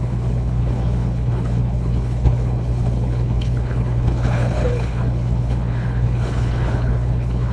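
Alfredo pasta slurped in off a fork: a breathy slurp about halfway through, a weaker one later and another at the very end, after a few faint clicks of the fork. A steady low hum runs underneath throughout.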